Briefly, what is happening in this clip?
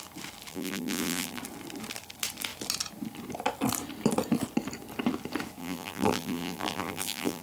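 Bites and chewing of a crisp, crusty pollock roe baguette topped with mayonnaise.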